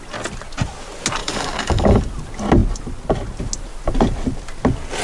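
Lobster pot being handled aboard a small open boat: a series of knocks and rattles as the pot is set against the boat's side and gunwale, the heaviest thump about one and a half seconds in.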